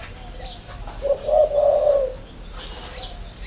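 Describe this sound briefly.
Spotted doves cooing.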